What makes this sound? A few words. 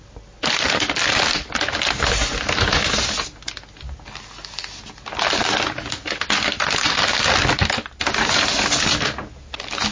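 plastic bag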